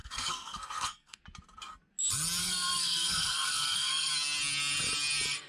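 Clatter of metal parts being handled, then a cordless drill with a sanding disc spins up about one and a half seconds in and grinds against steel in a loud, steady whine. It stops briefly and runs again until near the end. It is grinding down protruding threads on a tail-light bracket so the parts will sit flat.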